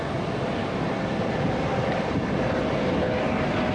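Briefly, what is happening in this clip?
ÖBB Railjet passenger coaches rolling past along the platform.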